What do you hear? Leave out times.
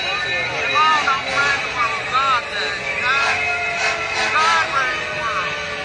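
A person's voice wailing in short, wordless rising-and-falling cries over the steady drone of a vehicle engine.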